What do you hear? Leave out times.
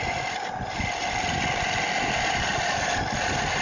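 A hand-held turning tool cutting into a spinning wood blank on a lathe: a continuous rasping, scraping hiss with a faint whining tone in it. It is broken by several short breaks.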